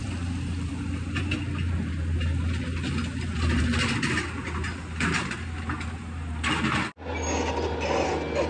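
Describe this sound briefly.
Hydraulic excavators' diesel engines running with a steady low hum, with short scraping and knocking strikes as the bucket digs into soil. Across a long middle stretch, water pours over rocks into a muddy pit with a dense, even splashing hiss, over the engine hum.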